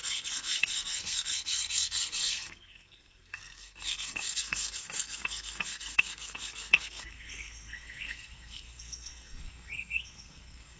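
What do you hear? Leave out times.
Bamboo being cut with hand tools: two bouts of fast rasping saw strokes.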